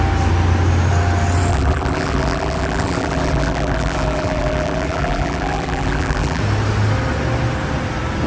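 City street traffic noise cuts in abruptly just after the start: a steady low engine rumble under a wash of road noise, with a few faint drifting tones.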